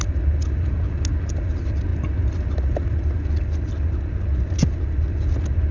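Small scattered clicks and rustles of electrical wire being handled, its stripped ends twisted together and then worked with electrical pliers, over a steady low hum. The sharpest click comes about four and a half seconds in.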